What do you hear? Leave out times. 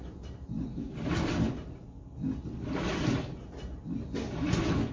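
GE GTW720 high-efficiency top-load washer agitating a load of pillows, bedding and clothes.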